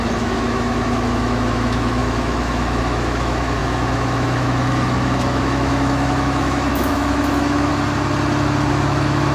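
Diesel engine of a DT1 diesel multiple unit running steadily, its note rising slightly about halfway through.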